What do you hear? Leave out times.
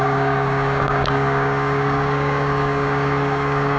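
Boat outboard motor running steadily at cruising speed.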